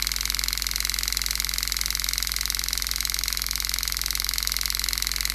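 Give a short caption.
Super EZ graver handpiece driving a 98° carbide graver into 304 stainless steel.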